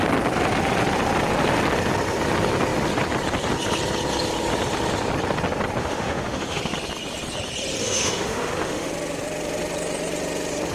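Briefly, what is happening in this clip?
Go-kart engine running under throttle.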